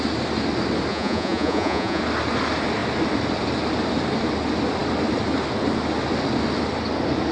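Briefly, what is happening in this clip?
Small motorboat running underway: a steady rumble of engine and water rushing along the hull, unbroken throughout.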